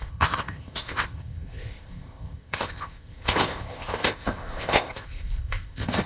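Two cats wrestling on a wooden floor: irregular knocks, clicks and scuffling as their bodies, paws and one cat's plastic cone collar hit the floorboards.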